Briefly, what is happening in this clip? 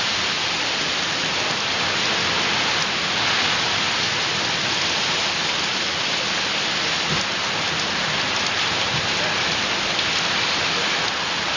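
Heavy hurricane rain falling steadily on trees, with runoff pouring off a roof edge: an even, unbroken hiss.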